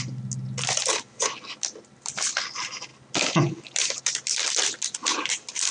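Someone chewing a mouthful of Umaibo, a puffed corn stick snack, with many irregular dry crunches close to the microphone.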